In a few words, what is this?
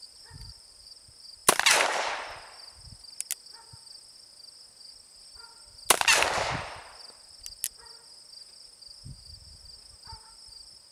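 revolver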